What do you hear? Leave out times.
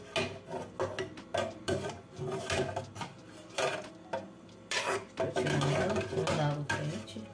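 A metal ladle clinking and scraping against aluminium pots as boiled tripe is scooped out of the water into a pan, in irregular knocks and clatters.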